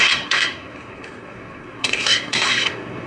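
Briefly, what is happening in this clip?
Serving spoon scraping thick, creamy fruit chaat out of one bowl into another, with short scrapes and knocks against the bowls.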